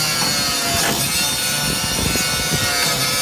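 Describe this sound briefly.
Handheld power tool working the sheet-metal floor pan of a car body, running with a steady whine that wavers slightly.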